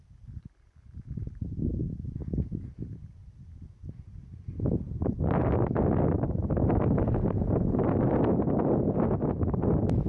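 Wind buffeting the microphone in irregular gusts. It grows much louder about halfway through.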